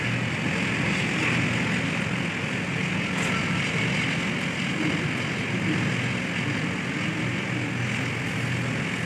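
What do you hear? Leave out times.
Heavy cargo-handling machinery running with a steady low drone and constant hum.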